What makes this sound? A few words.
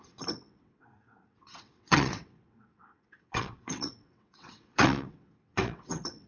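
knocking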